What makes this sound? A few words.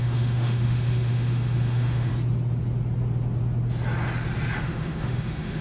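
spray gun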